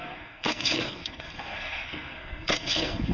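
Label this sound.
rifle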